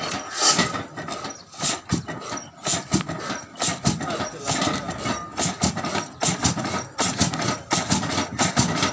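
Old Ruston Hornsby-type single-cylinder diesel engine catching after hand-cranking, firing in separate beats that come faster as it picks up speed.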